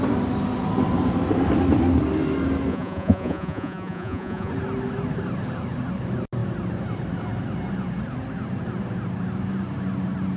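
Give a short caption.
Race car engines running at low revs, steady for long stretches, with the pitch gliding up and down a few times.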